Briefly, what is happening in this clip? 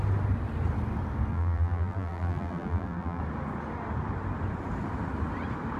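Supercar engines running as the cars pull away and drive past along a street, in several short clips that change abruptly.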